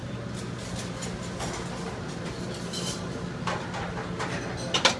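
Commercial kitchen background: a steady low hum of kitchen equipment with scattered clinks of dishes and metal, and a sharp clatter about five seconds in.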